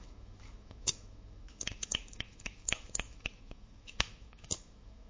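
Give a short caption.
Lip gloss tube and its applicator wand handled close to the microphone. A few faint ticks come first.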